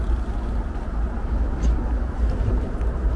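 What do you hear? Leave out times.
Steady low outdoor rumble, with a few faint, scattered clicks.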